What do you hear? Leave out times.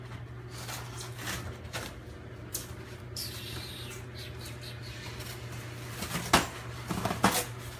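Cardboard box and packing being handled while a boxed air compressor is unpacked: scattered rustles, scrapes and knocks of cardboard flaps and plastic wrap.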